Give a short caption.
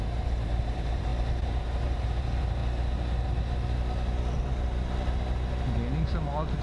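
BMW R1200 GS Adventure's boxer-twin engine running at a steady cruising speed, its pitch holding level throughout.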